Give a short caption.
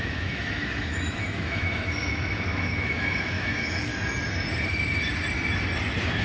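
Rail train's flatcars, loaded with long steel rails, rolling past: a steady heavy rumble of wheels on track.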